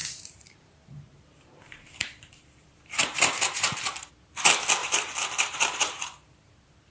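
Coins jingled together in a hand in bursts of rapid metallic clinking: a short burst at the start, then two longer ones from about three seconds in, with a pause between.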